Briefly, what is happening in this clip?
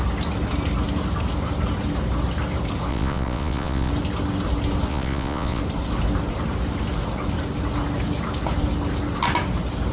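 Steady rain falling, a recording used as background sound, with a few faint clicks.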